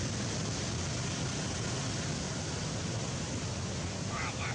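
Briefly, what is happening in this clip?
Steady, loud low rumble throughout, with two brief runs of short, high, squeaky calls.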